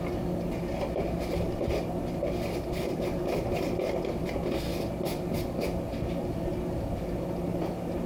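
Light clicks and taps of a plastic seasoning container being handled and shaken, scattered from about a half to five and a half seconds in, over a steady low mechanical hum.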